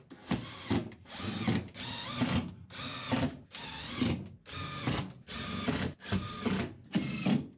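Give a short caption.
Cordless drill driving screws through a plywood van floor into the battens beneath.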